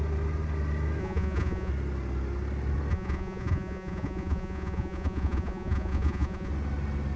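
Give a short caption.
Diesel engines of two Kubota M6040SU tractors running under load in deep paddy mud.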